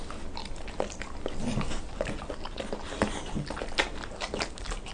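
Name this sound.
dog chewing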